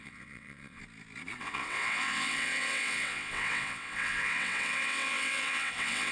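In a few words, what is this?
snowmobile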